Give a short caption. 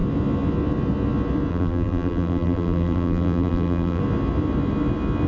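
An Airbus A319's jet engines at takeoff thrust, heard inside the cabin from a seat beside the engine as the airliner lifts off and climbs. The engine noise is loud and steady, with a steady whine from the engine fan over it.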